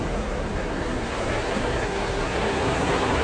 崇德村, Sioulin Township - Sound of the waves
Sound of the waves, The weather is very hot
Zoom H6 MS+Rode NT4